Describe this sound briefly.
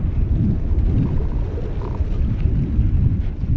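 Wind buffeting the microphone over the rumble of a Calibre Bossnut mountain bike's tyres rolling along a dirt track.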